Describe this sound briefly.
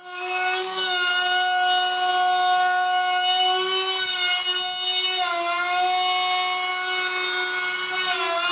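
A cordless trim router runs at high speed, a steady high whine that wavers and dips as the bit cuts into the wooden handle.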